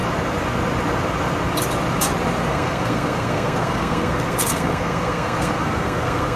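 Steady street traffic rumble, with a few light metal clinks as tongs handle charcoal and a wire grill grate: three sharp clinks, two about one and a half seconds in and one about four and a half seconds in.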